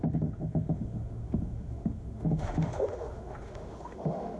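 Water splashing and knocks against a plastic kayak hull as a largemouth bass is landed by hand, with a louder splash about two and a half seconds in.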